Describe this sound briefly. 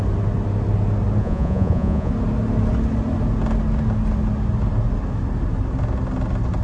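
Suzuki Every Joy Pop Turbo kei van's small turbocharged three-cylinder engine pulling steadily in gear, heard from inside the cab together with road and tyre noise.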